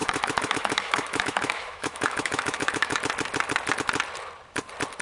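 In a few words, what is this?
paintball gun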